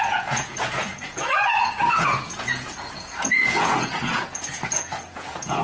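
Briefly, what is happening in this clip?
Two dogs scuffling.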